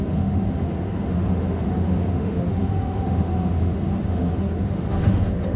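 Caterpillar 320D2 excavator's diesel engine running steadily under load, heard from inside the operator's cab while the arm and bucket work, with a low even hum and a faint held tone above it.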